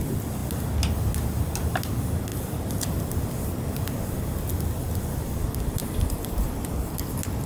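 Split firewood burning in an open fire: irregular sharp crackles and pops, about a dozen scattered through, over a low steady rumble.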